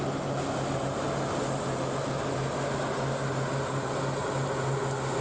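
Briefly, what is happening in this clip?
Diesel engine of a large charter motorcoach running close by as the coach moves off, a loud, steady low hum over engine noise.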